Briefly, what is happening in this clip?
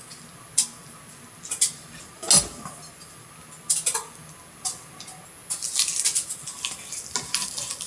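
Kitchenware handled during cooking.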